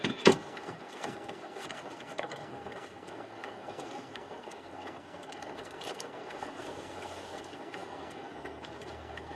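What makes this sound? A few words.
truck cab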